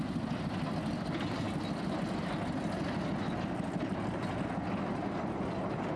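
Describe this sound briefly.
Narrow-gauge industrial diesel locomotive running steadily as it passes close by, hauling a short train of steel skip wagons that rumble over the rails.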